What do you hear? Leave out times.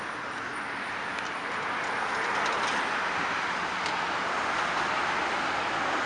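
Steady road traffic of cars and semi trucks passing through an intersection: engine and tyre noise that swells and fades as each vehicle goes by.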